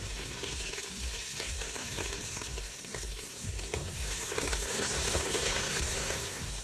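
Whole spices, bay leaves and curry leaves frying in hot oil in a stainless steel pot: a tadka tempering, giving a steady loud sizzle. The sizzle grows louder late on, then stops abruptly just before the end.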